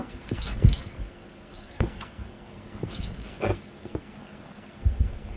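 Small metal charm on a cat's collar jingling in short bursts as the cat pushes through a hole in a cardboard box, with soft bumps and rubbing of its body against the cardboard.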